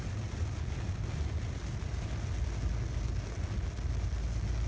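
Heavy rain hitting a car's windshield and body while the car drives on a wet road, with a steady low rumble of the vehicle and tyres heard from inside the cabin.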